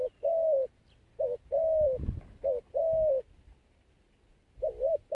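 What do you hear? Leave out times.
Spotted dove cooing: soft, arched coo notes repeated in short phrases of two or three.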